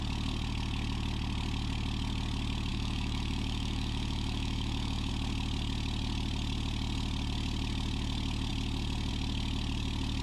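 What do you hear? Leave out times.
Dodge Ram pickup's Cummins diesel engine cold-starting, heard at the tailpipe.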